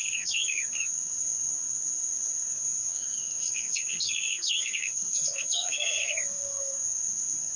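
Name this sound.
birds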